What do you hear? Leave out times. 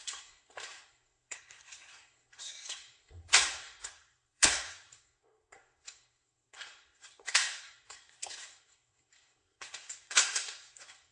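A die-cast model Chrysler 300B cracking and creaking under a sandal as it is crushed.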